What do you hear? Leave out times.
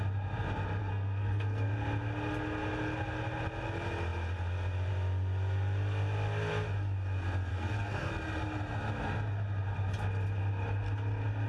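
Street stock race car's V8 engine at racing speed, heard from inside the cockpit.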